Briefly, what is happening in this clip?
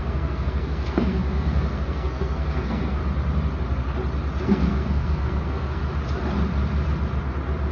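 XCMG GR215 motor grader's diesel engine running steadily while its blade pushes loose stone. Now and then a rock knocks or scrapes.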